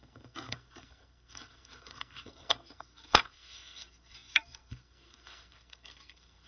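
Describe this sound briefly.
Handling noise from an Elmo 8-V 8 mm cine camera as its back cover is taken off and its film spools are lifted out and fitted: irregular clicks, knocks and rustling, with several sharp clicks standing out.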